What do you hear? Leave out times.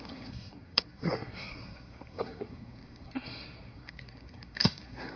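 Eggs sizzling in a small nonstick pan over a canister gas stove, a steady faint hiss.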